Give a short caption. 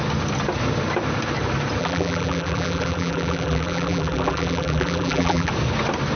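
Old truck's engine running under load, heard from inside the cab, its drone shifting in pitch a few times with the throttle. Over it runs a constant clatter and creaking of the worn cab and body as the truck crawls over rough, muddy ruts.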